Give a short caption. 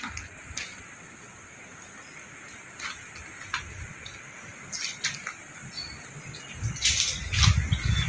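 Steady high-pitched drone of tropical insects, likely crickets.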